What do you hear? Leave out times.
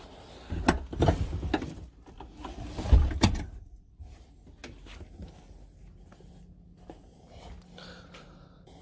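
Car rear seatback being unlatched and folded down: a run of clicks, knocks and rustling handling noise.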